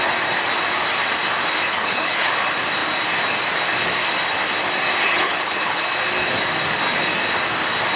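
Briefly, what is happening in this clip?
Boeing 747-400's four General Electric CF6 turbofans running at low power, a steady jet noise with a high whine.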